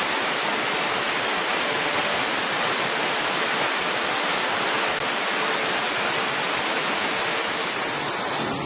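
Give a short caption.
Aircraft engines running at high power on a carrier flight deck, a steady, dense hiss-like roar.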